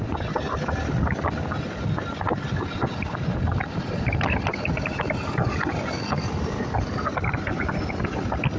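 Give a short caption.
Wind buffeting the microphone of a riding Yamaha motorcycle, with the engine and road noise running underneath.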